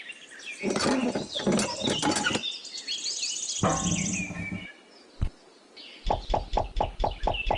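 Birds chirping with a few light clicks, then one sharp click, and from about three-quarters of the way in a fast, even run of sharp knocks, roughly five a second.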